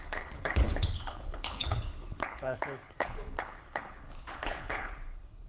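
A table tennis rally: the celluloid ball clicks sharply off the bats and the table in a quick, irregular run of hits, a few per second.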